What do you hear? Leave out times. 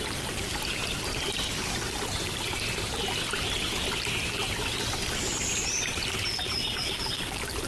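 Steady running-stream water ambience.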